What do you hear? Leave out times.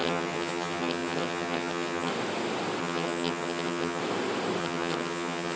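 Steady drone of a standing NJ Transit bilevel commuter train at the platform, its equipment running while the doors stand open.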